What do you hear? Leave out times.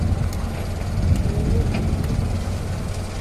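A heavy diesel engine runs steadily at a low, even drone, with scattered faint clicks and knocks over it.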